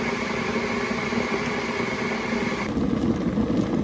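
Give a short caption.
A motor running steadily with a hum of several fixed tones.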